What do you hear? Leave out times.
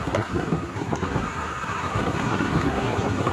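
Vehicle driving over a rough dirt mountain track: dense, irregular rumbling and crackling road noise, with wind buffeting the microphone.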